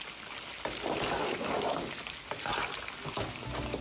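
Spatula stirring and scraping beef kala bhuna in a pot, with a few sharp knocks of the spatula against the pot. It starts about a second in.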